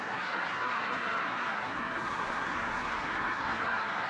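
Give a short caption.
Steady outdoor background noise: a loud, even hiss with no separate events standing out.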